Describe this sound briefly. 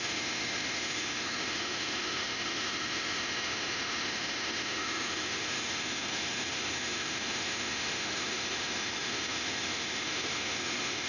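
Large house-fan blade spun by a home-built brushed 'rotary transformer' motor, running at a constant speed: a steady rush of air with a faint even hum.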